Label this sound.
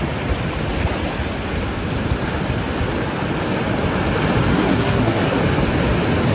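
ocean waves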